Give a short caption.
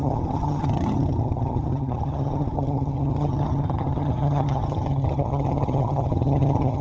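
Honda four-wheeler's engine running steadily under way over a rough, muddy trail, heard from the rider's seat, with some clattering from the ride.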